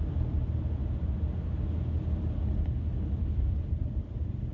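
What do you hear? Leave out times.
Steady low rumble of a car's tyres and engine, heard from inside the cabin while it drives along a highway.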